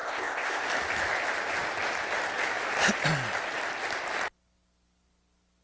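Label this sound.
applause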